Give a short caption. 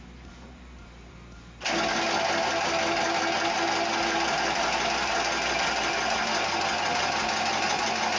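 Power cutting tool running steadily as it cuts through a copper water pipe on a boiler.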